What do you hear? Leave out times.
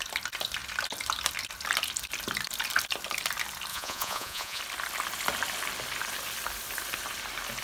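Meat-stuffed zucchini frying in hot oil in a shallow pan.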